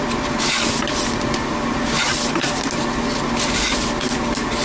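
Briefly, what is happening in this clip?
1983 Topps baseball cards being slid one behind another in the hands, making soft, brief papery swishes and an occasional small click, over a faint steady hum.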